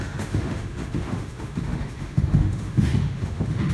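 Horse cantering on the sand footing of an indoor arena: a steady run of low, dull hoofbeats, several a second.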